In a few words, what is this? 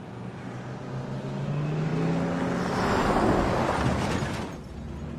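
bus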